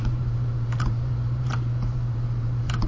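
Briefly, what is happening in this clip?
Scattered clicks from a computer mouse and keyboard at irregular intervals, some in quick pairs, over a steady low hum.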